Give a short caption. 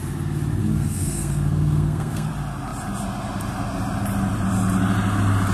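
A car driving past on the road.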